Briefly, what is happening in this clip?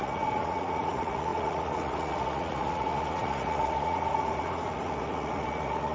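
Bag-in-box (BIB) bag making machines running with a steady mechanical hum and a constant high whine.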